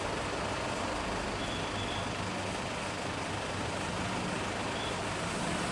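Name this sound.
jet airliner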